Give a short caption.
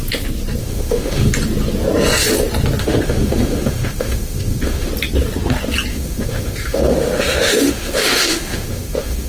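Close mouth sounds of someone eating a soft, ripe persimmon: quiet wet biting and chewing of the juicy flesh.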